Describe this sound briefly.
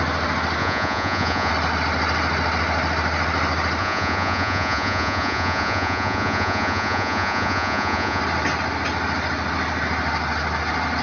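Heavy construction-machine diesel engine running with a steady deep hum.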